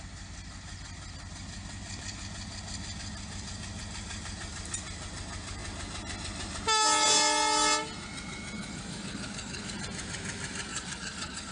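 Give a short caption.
An ALCo WDM3A diesel locomotive's 16-cylinder 251 engine chugging as it approaches at speed hauling an express train, growing gradually louder.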